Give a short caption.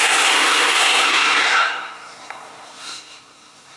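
TackLife airless paint sprayer spraying paint onto a door: a steady hiss of spray over the running pump.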